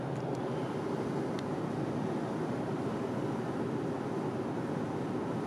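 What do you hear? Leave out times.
Steady road and engine noise inside a car's cabin, cruising at highway speed.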